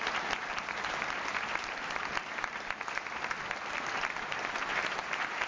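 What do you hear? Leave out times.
Audience applauding steadily, a dense, continuous patter of hand claps.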